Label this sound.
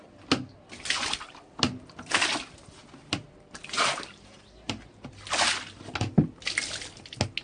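water splashing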